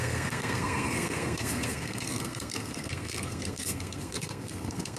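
Scattered light clicks and taps from a hand working the side button and metal stems of a BMW X5 front-seat headrest. A low background rumble fades out within the first second.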